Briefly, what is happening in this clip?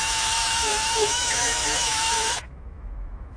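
Handheld power drill running in four long bursts with short pauses between, a steady motor whine with a scratchy hiss over it.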